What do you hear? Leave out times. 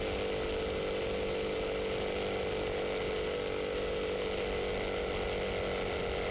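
Motorcycle engine running loud and steady at cruising revs.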